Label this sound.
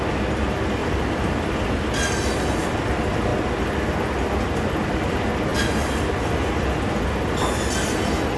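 sawmill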